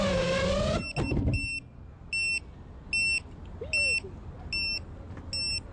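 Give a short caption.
GEPRC Mark5 FPV quadcopter's motors and propellers whining at a steady pitch that wavers slightly with throttle.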